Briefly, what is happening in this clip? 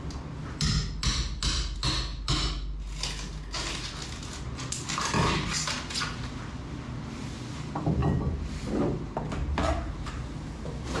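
Hammer blows knocking old fiberglass and foam off a boat hull's overhead.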